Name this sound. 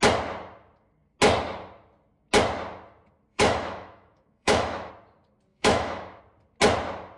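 pistol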